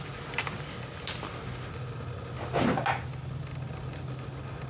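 Light clicks and taps of a hex key and small hand tools against the bolts of a motorcycle's countershaft sprocket cover: a few single clicks, then a louder cluster about three seconds in, over a faint steady low hum.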